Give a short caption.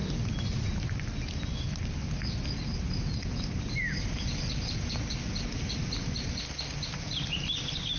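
Outdoor ambience after rain: birds chirping in several short bursts over a steady high-pitched whine, with a low rumble underneath and a few faint ticks.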